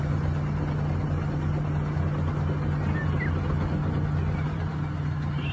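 Large dump truck's engine running steadily at a constant pitch while the truck tips its load with its tipper bed raised high.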